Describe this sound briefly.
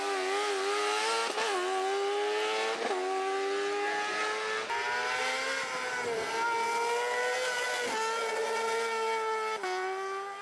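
Kart cross buggies' high-revving motorcycle engines at full throttle, the pitch repeatedly climbing to near 16,000 rpm and dropping at each gear change and downshift, over several separate runs.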